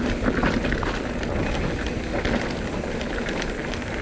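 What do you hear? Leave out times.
Commencal Meta AM enduro mountain bike running fast down a rough dirt trail: a steady rush of tyre and wind noise with constant irregular rattling and clicking of the bike over the rough ground.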